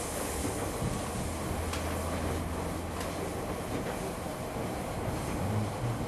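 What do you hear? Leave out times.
Sotetsu 10000 series electric train heard from inside the carriage.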